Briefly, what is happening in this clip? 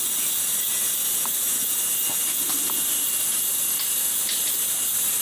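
Steady high hiss of a rainforest insect chorus, with several shrill held tones in it and a few faint ticks.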